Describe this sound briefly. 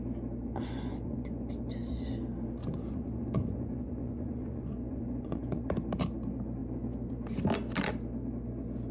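Table knife clicking and scraping against a plate and bread while spreading butter.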